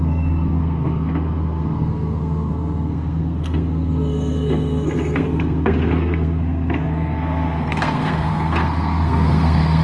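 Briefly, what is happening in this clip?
John Deere 50D compact excavator's diesel engine running steadily, swelling and easing as the hydraulics take load, with scattered knocks as the bucket tears out brush and soil.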